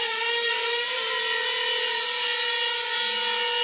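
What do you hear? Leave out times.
Small coaxial copter's electric motors and coaxial rotors whining steadily at one pitch while it hovers.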